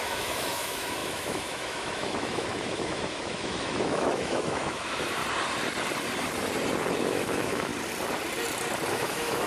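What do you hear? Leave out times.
Jet airliner on landing approach passing low overhead. Its engine noise swells to a peak and falls in pitch as it goes by.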